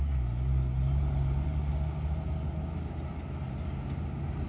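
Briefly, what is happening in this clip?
Hino 500-series diesel dump trucks driving past, engines running loud and steady.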